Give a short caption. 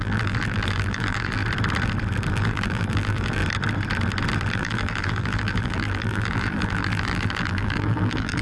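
Haibike mountain bike rolling fast down a loose gravel track: a steady rumble of tyres on stones mixed with wind on the handlebar-mounted microphone, with constant small rattles and clicks from the bike.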